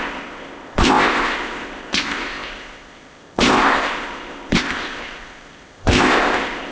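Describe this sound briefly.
Nico 5049 Gun Powder, a 20-shot category II firework cake, firing shot after shot of breaking bouquet shells with golden tails.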